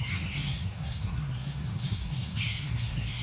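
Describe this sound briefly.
Birds calling in the forest.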